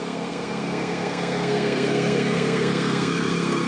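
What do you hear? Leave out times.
A motor vehicle passing by.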